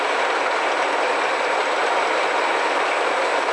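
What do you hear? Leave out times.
Bottling line running: a double-sided labeling machine and chain conveyors carrying plastic water bottles, a steady dense mechanical clatter with a thin steady whine.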